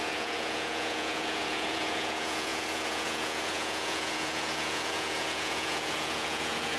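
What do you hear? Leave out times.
The engine and propeller of a light high-wing plane in flight, a steady drone heard inside the cabin.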